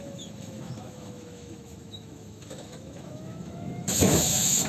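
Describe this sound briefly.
Athens Metro Line 1 train standing at a station platform, heard from inside the car.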